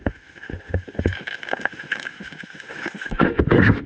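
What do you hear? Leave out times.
Underwater sound through an action camera's housing: muffled water rushing and gurgling in uneven surges, with a few sharp clicks and knocks.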